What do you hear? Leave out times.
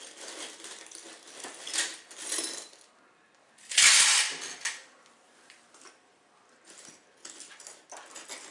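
Irregular clinking, scraping and rustling from a framed painting being handled and taken apart, with a few sharper knocks among the crinkly scrapes.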